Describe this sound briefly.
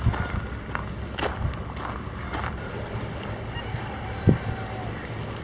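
Footsteps on a dry dirt path.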